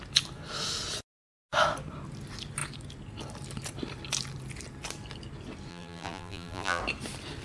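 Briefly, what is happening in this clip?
Close-up crunching and chewing of crispy fried chicken, many sharp crunches in an uneven run.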